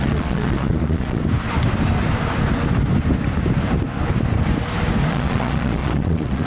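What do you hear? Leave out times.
Wind buffeting the microphone in a steady, rumbling rush.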